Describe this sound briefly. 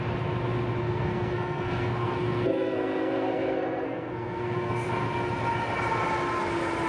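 Diesel-electric train running by with a steady rumble and its horn sounding.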